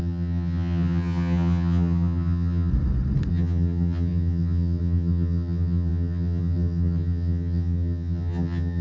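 Cable-hauled Great Orme Tramway 37' bogie tram car running up its street track, with a steady low rumble. A passing van swells and fades in the first two seconds, and a few sharp clicks come at about three and a half seconds and again near the end.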